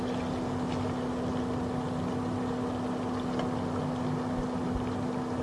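Sliced onions frying in hot oil in a metal pan, a soft sizzle with faint scattered crackles, under a loud steady low machine hum.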